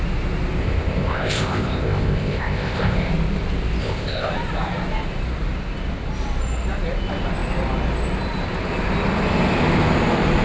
Nanchang Rd., Taipei City - Rainy Day
Rainy Day, Traffic noise and the crowd, Sony PCM D50 + Soundman OKM II
Taipei City, Taiwan, 16 August 2013